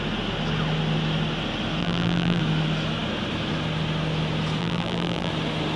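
A 2005 Acura NSX's V6 idling steadily, a low hum under an even hiss.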